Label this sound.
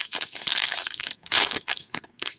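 card pack wrapper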